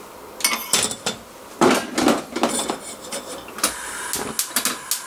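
A black iron frying pan set down on a gas hob's metal burner grate with several sharp metallic clanks. From about three and a half seconds in, a steady gas hiss comes in under a run of rapid ignition clicks as the burner is lit.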